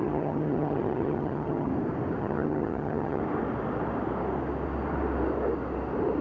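Steady jet noise from a BAE Hawk T1's Rolls-Royce Turbomeca Adour turbofan as the jet flies past overhead.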